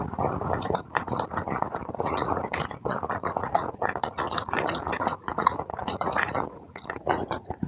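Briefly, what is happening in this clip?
Close-miked chewing of a mouthful of food, with many small wet mouth clicks and smacks at an irregular pace.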